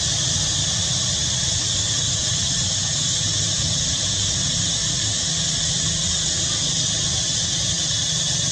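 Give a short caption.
Steady insect chorus, a constant high shrill that does not change, with a low steady hum underneath.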